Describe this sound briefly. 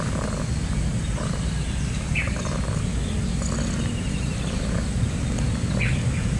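Tabby-and-white cat purring steadily while being stroked, with faint short high chirps now and then.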